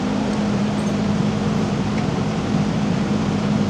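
Steady mechanical hum with an even low drone.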